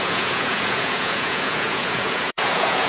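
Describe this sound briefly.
Rushing water of a rocky rainforest stream, a steady hiss that steps up and down in level at several cuts.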